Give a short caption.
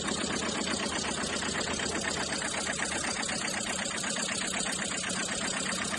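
Small electric motor running steadily with a hum and a fast, even rattle.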